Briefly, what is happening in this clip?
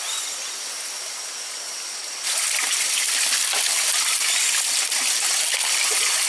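Water trickling and dripping from a fine-mesh lift net as it is raised out of a pond, with scattered drips and small splashes.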